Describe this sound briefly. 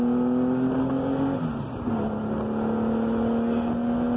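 Air-cooled flat-six engine of a Porsche 911 race-car build, heard from inside the cabin as it is driven. It repeatedly accelerates, its note climbing in pitch and dropping back at each gear change. It settles into a steady cruise and eases off.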